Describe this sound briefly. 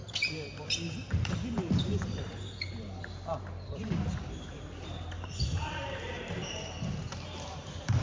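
Table tennis balls clicking off bats and tables at irregular intervals.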